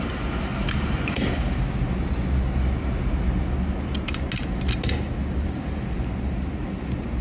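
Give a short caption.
Scattered light clicks and taps of small objects being handled.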